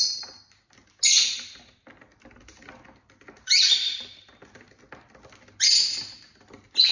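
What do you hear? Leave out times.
Pet lovebirds chirping.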